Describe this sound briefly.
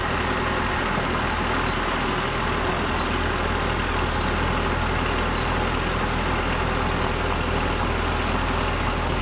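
Small crawler dozer's diesel engine running steadily under load as it pushes soil and stone with its blade.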